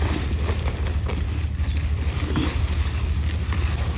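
Komodo dragons feeding on a goat carcass: soft scuffing, crunching and tearing as they pull at it over gravel and dry leaves.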